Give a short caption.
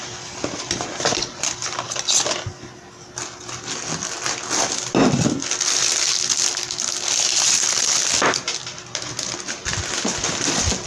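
Rustling and crinkling of plastic wrapping and fabric pouches being handled and unwrapped.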